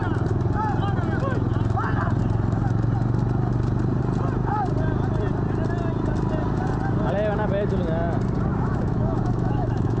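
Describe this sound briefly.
Bullock cart racing on a paved road: a pair of bulls' hooves clip-clop on the asphalt under the steady drone of a pack of motorcycles riding alongside, with men shouting and calling throughout.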